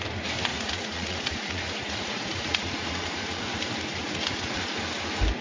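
Fried rice and scrambled egg sizzling steadily in a hot frying pan, with scattered small pops and crackles.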